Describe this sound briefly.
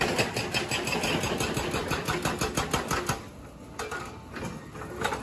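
Hydraulic breaker on a tracked excavator rapidly hammering its chisel into a reinforced concrete road slab, over the excavator's running engine. The hammering stops briefly several times and starts again.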